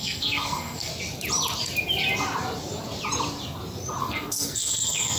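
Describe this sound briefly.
Birds chirping.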